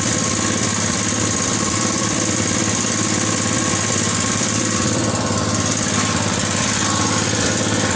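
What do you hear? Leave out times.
Small outrigger fishing boat's engine running steadily at a constant pitch.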